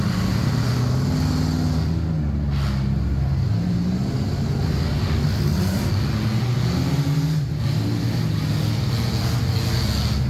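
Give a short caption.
Several enduro derby cars' engines running and revving together as they race laps, their pitches rising and falling continually as drivers accelerate and back off.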